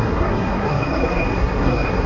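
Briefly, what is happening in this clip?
Shopping-mall ambience.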